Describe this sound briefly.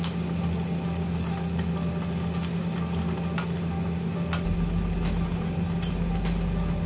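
Bacon strips sizzling in a frying pan as more are laid in, over a steady low hum, with a few light clicks and knocks of the strips and tongs against the pan.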